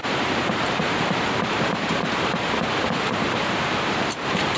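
Steady hiss of water, with scattered drop-like ticks landing several times a second.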